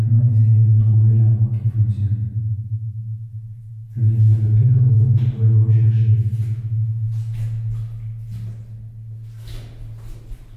Vielsalm, Belgique - Reverb in a mine tunnel
/!\ Be careful, extra loud sound /!\ Into an underground mine, I discovered a round tunnel. This one has an evocative reverb. When talking into the tunnel, it produces loud reverb on the walls and the ceiling. I'm talking and saying uninteresting sentences, it's only in aim to produce the curious sound. It's very near to be impossible to understand what I say, the sound is distorted, the low-pitched frequencies are reinforced.
6 October, 08:30